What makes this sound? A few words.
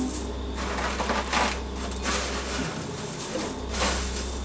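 cornflakes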